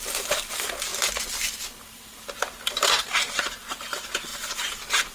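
A 2020 Panini Mosaic football blaster box being torn open by hand: crinkling and tearing of the wrapped cardboard box, with one sharper, louder rip about three seconds in.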